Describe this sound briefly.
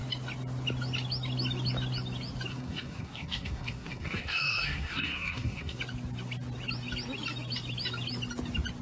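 Farmyard background of chickens clucking and calling.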